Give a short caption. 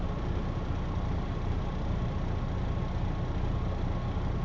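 MAN NG 313 articulated diesel bus heard from inside the passenger cabin: the engine runs steadily with an even low drone and a faint constant high whine.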